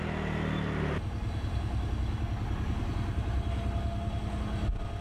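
A vehicle engine running with a steady low hum. The background sound changes abruptly about half a second in, and there is a brief dip about four and a half seconds in.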